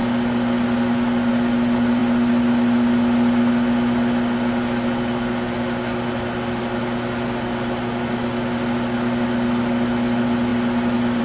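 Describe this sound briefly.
Microwave oven running: a steady electrical hum whose loudness rises and falls slowly.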